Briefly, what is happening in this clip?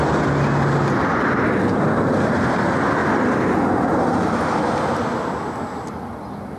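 UTOPUS anchor-traction test rig working its way down a loose gravel-and-soil slope.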